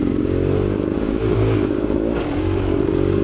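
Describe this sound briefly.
Beta Xtrainer 300 two-stroke dirt bike engine running under load as it is ridden. Its pitch rises and falls again and again with the throttle.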